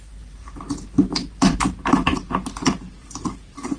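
An irregular run of sharp clicks and small sticky pops, starting about half a second in, as fingers dig a lump of glittery slime out of a compartment of a plastic slime tray.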